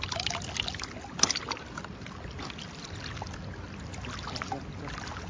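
Shallow seawater splashing and trickling as a gloved hand lifts a sea snail out of the water and handles it, with scattered small splashes and one sharp, louder splash about a second in.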